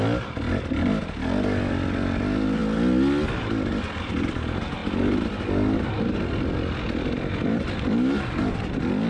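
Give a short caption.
Husqvarna enduro dirt bike engine revving up and down again and again as the throttle is worked on a technical trail.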